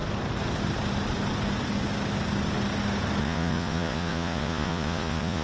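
Drive machinery of a drawbridge with overhead balance beams running as the raised deck is lowered: a steady low hum over an even hiss.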